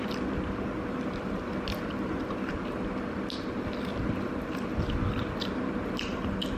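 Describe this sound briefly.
Close-miked chewing of a mouthful of rice and meat, with scattered small wet clicks and smacks, over a steady low hum.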